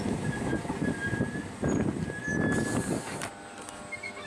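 London Overground electric multiple unit rolling along the platform, its wheels squealing with a steady high tone over a rumbling clatter of wheels on rails. About three and a half seconds in, the sound drops to a quieter steady hum.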